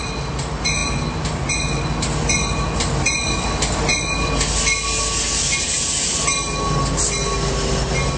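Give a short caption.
Pacific Surfliner passenger train pulling in beside the platform and braking to a stop, with a burst of brake hiss and falling squealing tones as it slows.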